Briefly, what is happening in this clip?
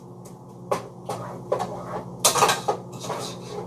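A spoon knocking and scraping against a cooking pot as meat is stirred while it browns.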